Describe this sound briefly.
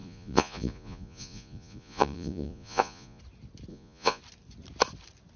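Cleaver chopping garlic cloves on a wooden cutting board.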